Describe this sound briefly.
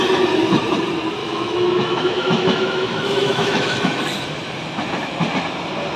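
Tobu 50000-series electric train pulling away along the platform.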